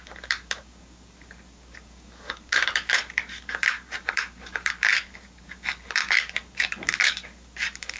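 King crab leg shell cracking and crunching as it is cut open: a few sharp clicks, a pause, then a dense run of crackling from about two and a half seconds in.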